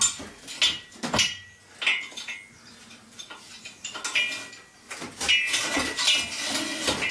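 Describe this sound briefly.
Steel Acrow props clanking as they are handled, stood up and adjusted: repeated sharp metal-on-metal knocks and rattles, with a high ringing now and then.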